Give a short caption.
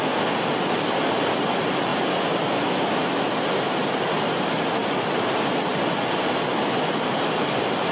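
River water rushing steadily, a full, even rush of flowing water with no let-up.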